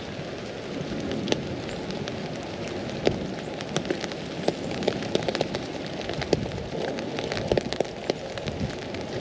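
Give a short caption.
Rain falling on an umbrella overhead: a dense, irregular patter of sharp drop ticks over a steady rush of rain.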